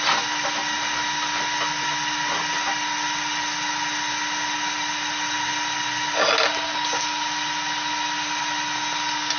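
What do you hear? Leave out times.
TIG welding on a steel turbo exhaust manifold.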